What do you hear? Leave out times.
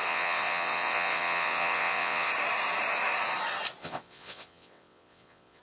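Heat gun blowing steadily with a faint high whine, warming the edge of a tablet's cover glass to loosen the adhesive underneath.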